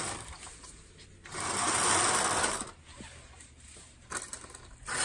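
RV privacy curtains slid along their overhead track, the curtain carriers rattling as they run. It comes in three pulls, the loudest about one and a half seconds in and the last near the end.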